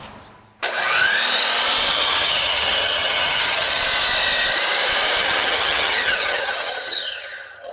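DeWalt DWS779 12-inch sliding compound miter saw starting abruptly about a second in, its 60-tooth blade spinning up and cutting through a 4x4 post. The motor runs steadily for about six seconds, then is released and winds down with a falling whine near the end.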